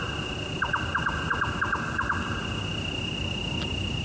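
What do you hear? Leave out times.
Cricket-like chirping.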